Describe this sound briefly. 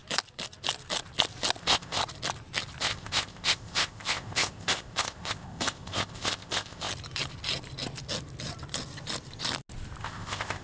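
A toothed metal fish scaler scraped rapidly back and forth over a large fish's skin.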